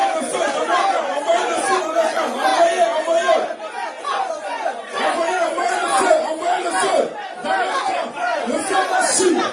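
A group of people praying aloud at the same time, many voices overlapping in a continuous babble.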